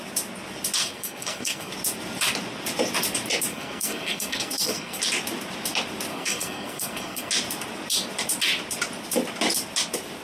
Wittekindstraße, Hameln, Germany DROPS OF MELTING SNOW & CITY SOUNDS (3D Ambisonics Audio) - DROPS OF MELTING SNOW & CITY SOUNDS (3D Ambisonics Audio)
DROPS OF MELTING SNOW & CITY SOUNDS (3D Ambisonics Audio).
Inside the recording is the ambulance car, when it was driving in the neighborhood and the car passing by in close distance from the mic stand. Drops of Melting Snow felt from the roof on the street just 2m away from the mic.
ZOOM H3-VR Ambisonics Microphone